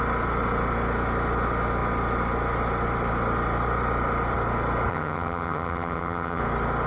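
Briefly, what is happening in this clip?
Cub Cadet lawn tractor engine running at a steady speed, a constant drone with no change in pitch.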